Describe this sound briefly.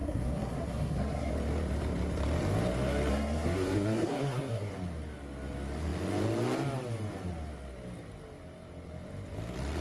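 A few light metallic clinks.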